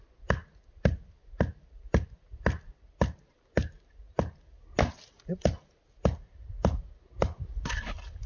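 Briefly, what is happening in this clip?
Wooden baton striking the top of a wooden stake, hammering it into the ground.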